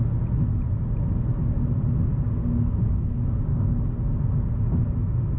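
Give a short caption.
Steady low road and engine drone heard inside a car's cabin while cruising at highway speed.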